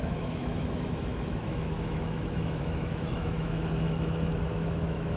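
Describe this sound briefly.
A steady engine or motor drone running at an unchanging speed, a low hum with overtones over a low rumble.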